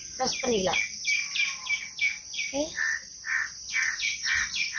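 A bird calling with short repeated notes, about three a second, over a steady high-pitched insect drone.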